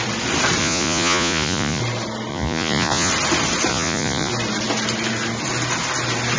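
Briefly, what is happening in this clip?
Shark upright vacuum running on carpet as it is pushed back and forth, its motor hum rising and falling a little with the strokes, with a few sharp clicks as bits of debris are sucked up.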